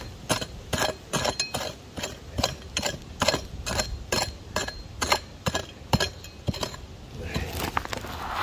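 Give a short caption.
Short-handled digging pick chopping into dry soil over and over.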